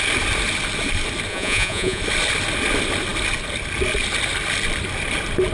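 Shallow beach water lapping and sloshing around a person wading, with a steady hiss and a few small splashes.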